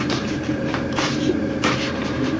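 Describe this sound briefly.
Sheets of a scrapbooking paper pad being leafed through by hand: faint, scattered paper rustles and flicks.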